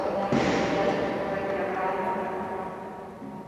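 Women's voices chanting together on long held notes, stepping to a new pitch a couple of times, and echoing in the church.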